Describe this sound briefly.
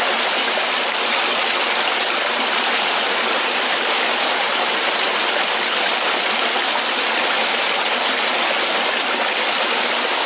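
Small stream cascading down a little waterfall over rocks.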